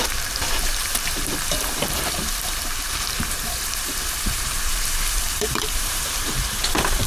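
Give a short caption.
Chopped onion frying and sizzling steadily in a black pot, stirred with a utensil that scrapes and clicks against the pot.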